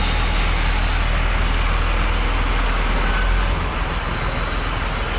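Dump truck's engine idling: a steady low rumble that drops off about four seconds in.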